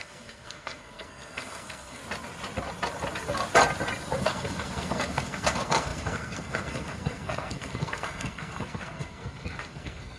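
Steam locomotive passing close under power: rapid exhaust chuffs and steam hiss with the clank of the running gear, building to the loudest with two sharp blasts around the middle, then easing off as it moves away.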